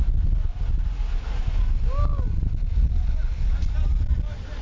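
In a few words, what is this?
wind noise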